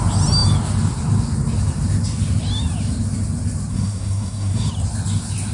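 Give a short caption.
Newborn kittens giving short, high-pitched mews, about five spread out one at a time, over a steady low hum.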